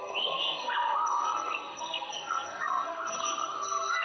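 A group of coyotes howling and yipping together, several high calls overlapping and sliding up and down in pitch.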